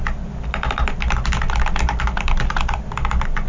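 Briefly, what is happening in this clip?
Rapid typing on a computer keyboard, close to the microphone, in several quick flurries of key clicks with short pauses between them, over a steady low hum.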